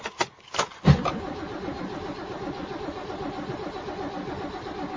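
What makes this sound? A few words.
race car engine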